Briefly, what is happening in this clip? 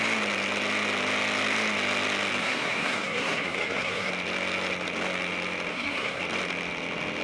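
Off-road motorcycle engine running under load on a steep, rocky uphill climb, its pitch wavering with the throttle.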